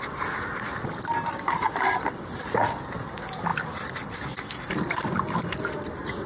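Sweet potatoes being scrubbed by hand in a steel bowl of muddy water: irregular splashing and sloshing, with scattered knocks of the tubers against the stainless steel bowl and colander.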